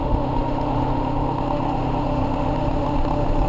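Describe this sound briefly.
Cruiser motorcycle engine running steadily at road speed, heard from a camera mounted on the bike.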